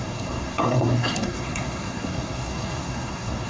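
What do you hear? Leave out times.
Tap water running into a stainless-steel sink while a fresh abalone is scrubbed with a brush under the stream, with a few sharp knocks and a quick run of clicks along the way.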